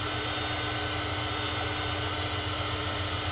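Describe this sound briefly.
Heat gun blowing steadily with a fan whine as it shrinks the tubing of a solder-seal wire joint.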